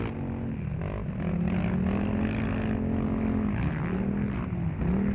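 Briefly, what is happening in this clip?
Polaris Scrambler XP 1000 quad's twin-cylinder engine revving up and falling back again and again as the rider accelerates and lets off.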